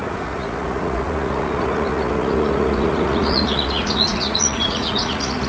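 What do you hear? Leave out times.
Small songbirds singing in four short bursts of high chirps over the low rolling noise of a passenger train of Intercity coaches running round a curve.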